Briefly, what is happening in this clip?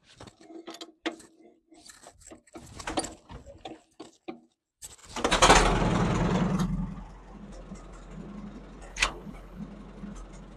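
Case D tractor's four-cylinder engine.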